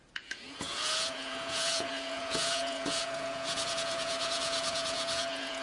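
Small battery-powered desk vacuum starting up about half a second in, its motor rising to a steady whine, as it is run over a paper sheet to pick up scratch-off shavings. Its brush swishes across the paper about once a second.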